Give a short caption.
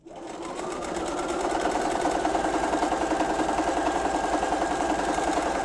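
Domestic sewing machine free-motion stitching at a steady, fast speed.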